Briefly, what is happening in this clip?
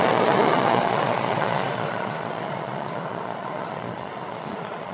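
Class 37 diesel-electric locomotive, with its English Electric V12 engine, passing at speed hauling two Class 379 Electrostar units.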